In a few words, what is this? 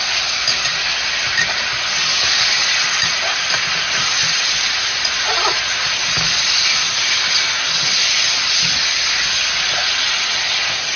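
frying meat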